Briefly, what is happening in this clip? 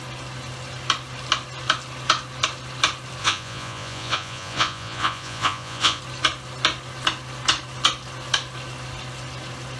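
Knife chopping an onion on a wooden cutting board.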